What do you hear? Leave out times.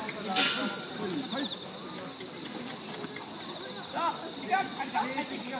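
Steady high-pitched chorus of crickets or other night insects.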